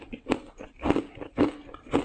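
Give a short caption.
Ice cubes coated in matcha powder being bitten and chewed close to a clip-on microphone.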